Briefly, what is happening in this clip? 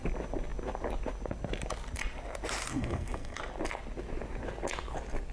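Close-miked biting and chewing of crumb-topped cream puffs: a steady run of small crackles from the crisp crust.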